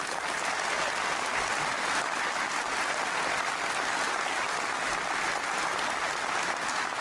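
Conference audience applauding steadily after a policy announcement: a dense, even clapping that starts suddenly and holds for the whole pause.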